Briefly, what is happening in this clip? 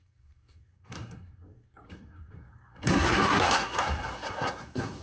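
A tractor engine runs low and steady.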